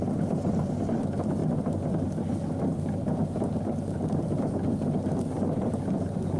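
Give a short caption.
Brewery ambience: brewing equipment gives a steady low hum under a dense, even rushing noise.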